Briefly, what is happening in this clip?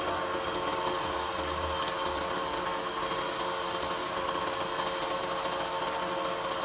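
Wood lathe motor coming up to speed.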